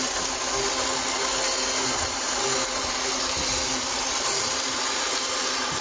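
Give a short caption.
StemNex inline-six model engine kit running on its small electric motor, which drives the plastic crankshaft, pistons, camshafts, belts and fan with a steady whirring buzz.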